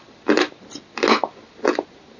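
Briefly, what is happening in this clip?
Close-miked crunching and chewing of a lump of Aktobe edible chalk.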